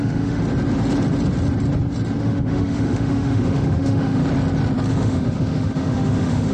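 Jeep engine running steadily under way on a rough dirt track, heard from inside the open vehicle: a constant drone over a rough rumble of the road.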